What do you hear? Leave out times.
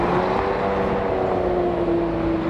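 Sports car engines running in street traffic.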